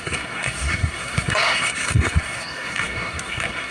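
Footsteps on bare soil, an irregular run of soft thuds, with two louder knocks about a second and a half and two seconds in.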